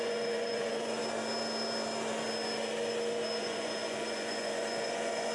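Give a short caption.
Three Bissell SpinWave spin mops running together with their pads spinning, one of them (the SpinWave + Vac) with its vacuum suction on. The sound is a steady motor hum with a faint high whine.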